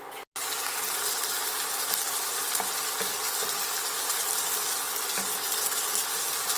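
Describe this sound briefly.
Hen's eggs being cracked into a nonstick frying pan of cooking pumpkin: a string of sharp shell cracks and taps over a low steady hum from the pan.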